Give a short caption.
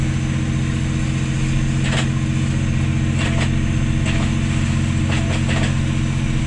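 Steady low drone of a ship's engines heard inside the wheelhouse.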